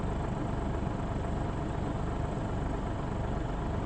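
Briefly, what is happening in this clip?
John Deere 7250R tractor's six-cylinder diesel running steadily under load while pulling a Claas Rollant 375 RC round baler through a hay windrow, the baler's pickup and chamber working along with it.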